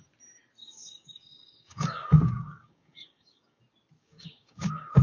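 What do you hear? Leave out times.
Bare feet jumping off and landing on a yoga mat over a wooden deck during repeated squat jumps.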